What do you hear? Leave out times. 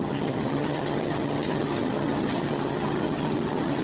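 Passenger train rolling slowly alongside the platform: a steady, loud rumble of wheels on rails with occasional clacks.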